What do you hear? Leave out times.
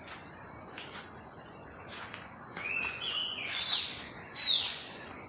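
Steady high-pitched chorus of insects.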